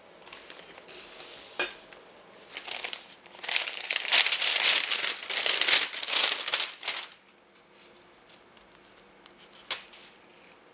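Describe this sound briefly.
Brown kraft paper bag rustling and crinkling in several long bouts with short pauses between, as bread slices are slid into it and its top is folded down.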